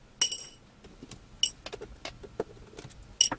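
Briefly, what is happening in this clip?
Metal clicks and clinks of the thin sheet-metal frame of an LCD panel being pried loose and handled with a small tool.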